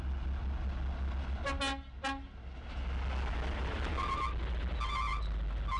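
Hino Ranger coal dump trucks passing close, their heavy diesel engines rumbling. Two short horn toots come about one and a half seconds in, then three quick, higher-pitched horn beeps near the end.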